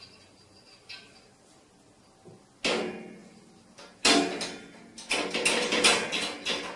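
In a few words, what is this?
cage door latch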